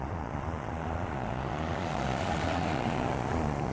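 Road traffic: a vehicle passing by, its tyre and engine noise swelling to its loudest near the middle and easing off towards the end.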